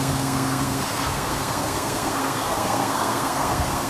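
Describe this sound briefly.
Outdoor ambience.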